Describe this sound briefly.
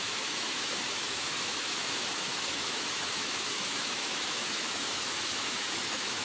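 Steady rushing of a small waterfall and shallow stream running over rocks, an even, unbroken hiss of flowing water.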